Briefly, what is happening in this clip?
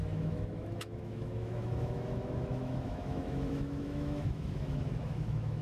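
2003 BMW M3's 3.2-litre inline-six heard from inside the cabin, pulling hard on track.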